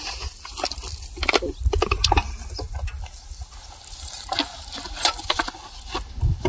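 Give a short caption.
Scattered light clicks and clinks.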